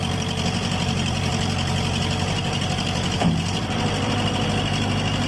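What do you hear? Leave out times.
Bobcat S150 skid steer loader's 49 hp Kubota turbo diesel running steadily while the machine works its bucket and drives, its note shifting a few times with load.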